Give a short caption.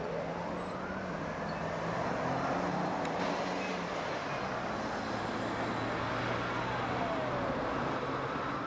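Emergency vehicle siren wailing.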